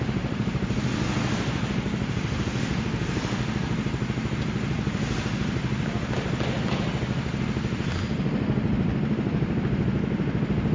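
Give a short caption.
Go-kart engine running steadily, heard from on board the kart, with a steady low drone and no big swings in revs.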